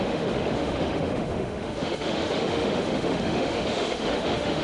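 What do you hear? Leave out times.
Steady rushing of wind buffeting a helmet-mounted camera's microphone in flight under a paraglider.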